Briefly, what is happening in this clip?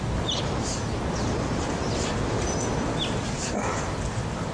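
Small birds chirping now and then in short high notes.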